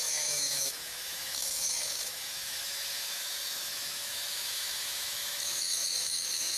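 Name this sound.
angle grinder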